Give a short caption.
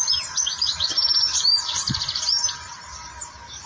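European goldfinch singing.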